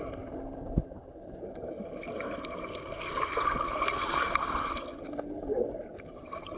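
Muffled sloshing and gurgling of seawater around a camera dipping below the surface, with a single thump about a second in.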